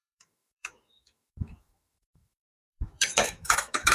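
Crunchy fried food being chewed close to the microphone: a few faint clicks of cutlery on plates, then a quick run of loud crackling crunches in the last second and a half.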